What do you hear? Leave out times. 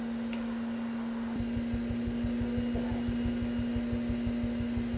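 Force II insulation blowing machine running with only the air on, its blower giving a steady hum over a rapid low pulsing, as the hose is knifed down into the wall cavity.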